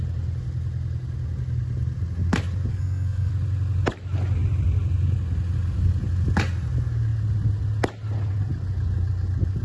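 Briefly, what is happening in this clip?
Fireworks shots fired from a multi-tube launcher mounted on a homemade tracked robot vehicle.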